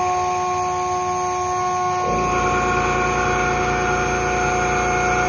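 CNC router spindle running with a steady high whine while its end mill cuts aluminium sheet. About two seconds in, a lower rumble and a denser hum join it.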